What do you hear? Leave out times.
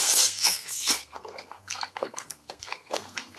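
Close-miked eating of steamed stingray: wet mouth sounds of chewing.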